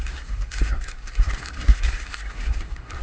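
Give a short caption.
Blizzard wind buffeting the camera microphone: a heavy, gusting rumble that never lets up.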